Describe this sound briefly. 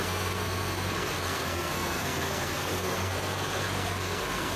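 Heavy machinery running steadily: a Doppstadt Inventhor Type 6 slow-speed shredder working through textile waste while a material handler's grab feeds it. A strong low hum sits under dense mechanical noise.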